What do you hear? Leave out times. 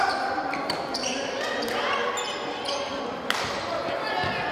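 A basketball game in a large gym: the ball bouncing on the hardwood court, with voices of players and spectators talking throughout.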